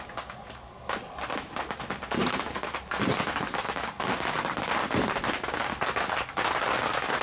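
Crinkling and crackling of a plastic tent floor sheet as someone moves across it: scattered clicks at first, then a dense, continuous crackle from about three seconds in.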